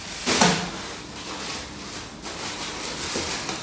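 Plastic bags of sliced meat rustling and crinkling as they are handled, with the loudest crinkle about half a second in.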